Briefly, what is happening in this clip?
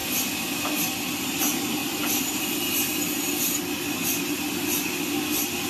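Horizontal band sawmill running steadily as its band blade cuts through a neem log: a constant machine hum with a regular light ticking.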